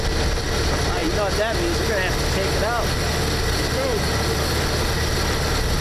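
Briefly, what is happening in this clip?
Jeep Wrangler TJ engine being cold-started in about five degrees Fahrenheit.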